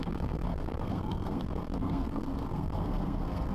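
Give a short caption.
Steady road noise inside a moving car: tyres on a wet road and the engine running, with scattered light ticks.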